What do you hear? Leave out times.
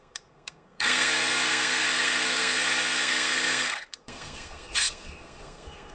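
ResQTech portable tyre inflator's electric compressor motor running with a steady hum, now working after a loose connection was fixed.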